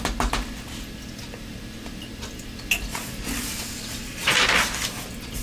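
Paper handling on a printed catalog: a few light crinkles as the page is gripped near the start, then a louder rustle of a page being turned about four and a half seconds in.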